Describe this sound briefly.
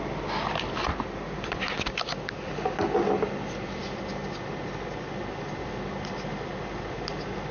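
Hand handling of a Leatherman Crater c33Lx folding knife.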